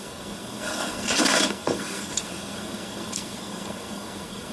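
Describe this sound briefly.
Handling sounds of small diecast toy cars.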